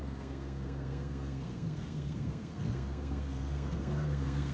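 Yamaha jet ski engine running at speed, a steady drone over rushing water and wind on the microphone. It dips briefly about two and a half seconds in, then picks up and runs a little louder.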